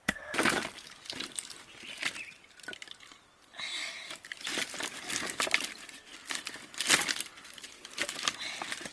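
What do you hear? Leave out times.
Axe blows splitting a wooden tree stump.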